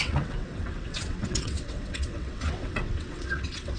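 Sounds of a meal at the table: a string of light, scattered clicks and taps from a spoon and fingers on plates, along with chewing.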